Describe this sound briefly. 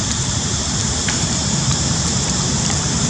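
Steady outdoor ambience: a low rumble and an even high hiss, with a faint tick or two and no animal calls.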